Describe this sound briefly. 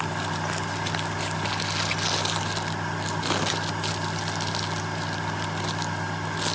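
Clear plastic bag crinkling and rustling as a new oxygen sensor is handled in it and unpacked from its cardboard box, with a few sharp clicks, over a steady background hum.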